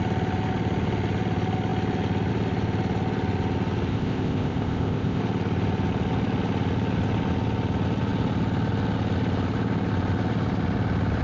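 Kubota rice combine harvester's diesel engine running steadily under load as it cuts and threshes rice.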